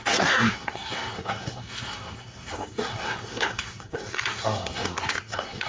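A person's voice: a sharp, loud outburst at the start and a second one about half a second later, then quieter sounds with brief voice-like calls later on.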